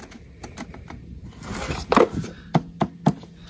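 Hard plastic knocks and clicks as a PVC pipe and an Intex pool filter's plastic housing are handled and fitted together. There are a few light ticks at first, the loudest knock about two seconds in, then three sharp clicks in quick succession.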